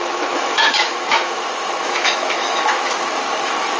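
Kitchenware being handled on a counter: a few sharp clicks and taps, about a second in and again about two seconds in, over a steady low background noise.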